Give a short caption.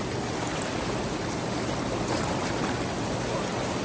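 Steady rush of turbulent water churning in the tailrace below a dam.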